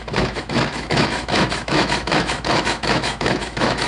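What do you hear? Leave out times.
Manual pull-cord food chopper mincing garlic cloves: a few plastic clicks as the lid is fitted.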